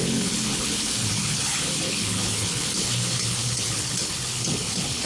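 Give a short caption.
Corned beef with onions and garlic sizzling in hot oil in a wok, a steady hiss.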